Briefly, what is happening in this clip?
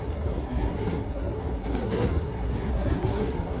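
Hankyu Kyoto Line train heard from inside the car while running: a steady low rumble of wheels on rail, with scattered clacks of the wheels over rail joints.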